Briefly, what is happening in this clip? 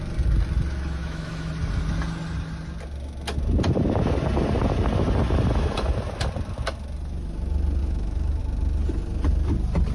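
Mitsubishi Minicab truck's three-cylinder engine idling steadily.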